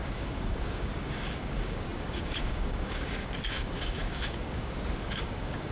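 Rustling and scraping of a person moving on loose-fill attic insulation: short crackly rustles every second or so over a steady low rumble and hiss.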